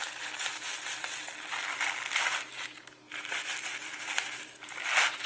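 Rolled oats poured from a crinkly plastic bag into a ceramic bowl: the bag crinkles and the dry oats rustle and patter into the bowl, with a short pause a little after two and a half seconds in. The sound cuts off abruptly near the end.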